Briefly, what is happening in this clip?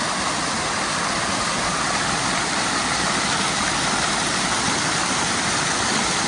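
Many fountain jets splashing into a pool.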